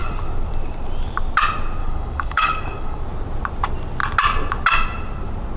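Turkey calling: a series of short, sharp yelping and clucking notes, each falling in pitch, about five spread over the seconds with single clicks between, over a low steady rumble.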